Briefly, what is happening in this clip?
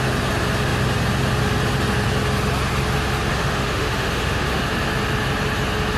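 Mobile wood crusher running under load, a steady machine drone as it blows crushed wood out of its discharge chute.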